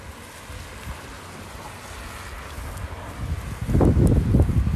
Sound effects > Vehicles
Montées Mont Rose
Density, Marseille, urban